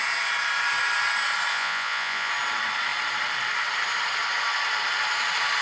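Pair of ScaleTrains SD45 model diesel locomotives running with their train on sectional track, a steady whirring hiss of motors and wheels on the rails that grows slightly louder as they come closer.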